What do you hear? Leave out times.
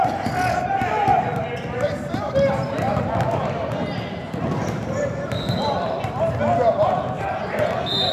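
Basketball being dribbled on an indoor court, with a few short high sneaker squeaks, over continuous crowd and bench chatter echoing in a large gym.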